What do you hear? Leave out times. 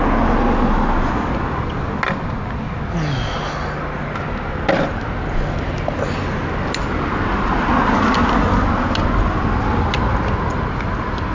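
Longboard wheels rolling over a concrete pavement, with a few sharp clacks along the way, over road traffic.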